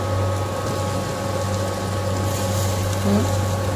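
A steady low mechanical hum with a faint even hiss of ivy gourd (tindora) frying in a pan.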